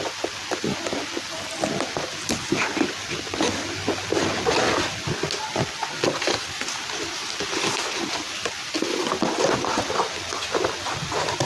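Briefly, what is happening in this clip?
Cardboard box and paper instruction sheet being handled: scattered rustles, crinkles and light knocks.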